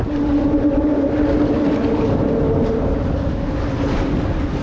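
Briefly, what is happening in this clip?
Wind buffeting the microphone over choppy water lapping at a kayak.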